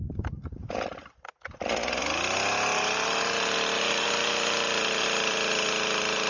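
Stihl MS311 two-stroke chainsaw pull-started on the selector's second position, catching about one and a half seconds in and then running steadily at fast idle; its pitch drops near the end.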